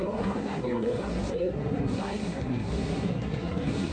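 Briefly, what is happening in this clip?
Automatic car wash running over the car, heard from inside the cabin: a loud, steady rush of water spraying against the body and windows.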